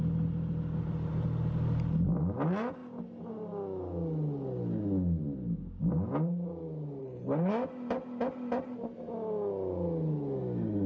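2010 Acura TL's 3.5-litre V6 through an open, straight-through exhaust (downpipe, a cat cut off, glass pack in place of the mufflers, no tune). It idles, then is revved three times, each rev sinking back slowly. About seven and a half seconds in comes a quick run of sharp pops, the exhaust's burble and pops.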